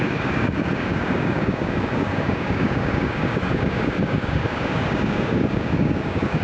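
Steady jet engine noise from an airliner moving on the airfield, mixed with wind buffeting the microphone. It cuts off suddenly near the end.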